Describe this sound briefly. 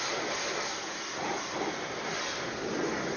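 Pressure-cleaner jet rinsing degreaser off a greasy barbecue's lid and hotplate.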